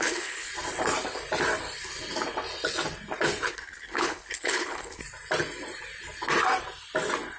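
Utensils clinking and scraping against a steel frying pan as masala is stirred and boiled chickpeas are tipped in from a glass bowl, with sharp clinks about once a second.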